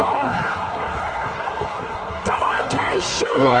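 Basketball shoes squeaking on a hardwood court in a string of short squeals during a scramble for the ball, with voices starting near the end.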